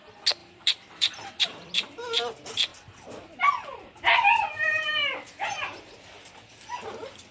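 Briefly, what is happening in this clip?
Puppies yipping and whining.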